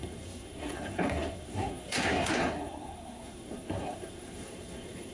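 Metal clunks as a motorcycle's coil-over rear shock absorber is worked onto its mounting studs on the frame and swing arm: a few light knocks, then two loud clanks about half a second apart a little past one and a half seconds in.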